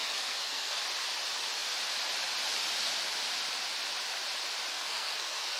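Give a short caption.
Steady rush of white water from a brook cascading down rock slabs, with surf churning against the boulders at the shore.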